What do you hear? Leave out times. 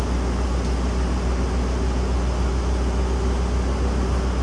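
Inside a moving city transit bus: steady low engine and road rumble with a held engine tone, stepping louder a few times.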